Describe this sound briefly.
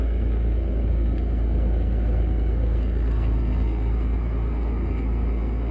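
Farm tractor engine running steadily with a low rumble.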